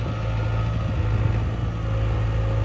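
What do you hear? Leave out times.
JCB 3DX Xpert backhoe loader's diesel engine running, its level rising and falling as the machine works, with scattered sharp knocks.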